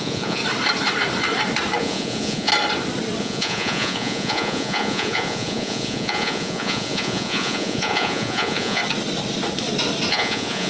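Diced vegetables sizzling and hissing in a wok over a high gas flame as they are stir-fried and tossed, with the metal ladle scraping and clinking against the pan; one sharp knock about three seconds in.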